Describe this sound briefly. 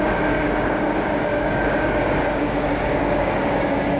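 Interior noise of an SMRT C830C metro train running through a tunnel: a steady, loud rumble of wheels and motors with several steady humming tones and a few faint clicks.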